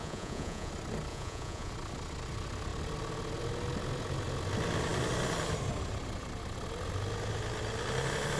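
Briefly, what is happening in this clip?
Toyota Land Cruiser 100's 4.2-litre diesel engine running as it tries to pull out of deep wet snow.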